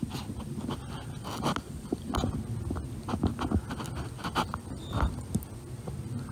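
Handling noise from a digiscoping camera rig being moved on its scope: low rumbling and small clicks, with three sharper knocks standing out.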